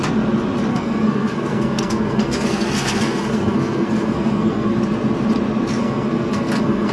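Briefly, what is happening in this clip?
A steady, loud mechanical drone with a low hum and a thin higher tone, over which small clicks and taps of a screwdriver on the sheet-metal fixture come and go.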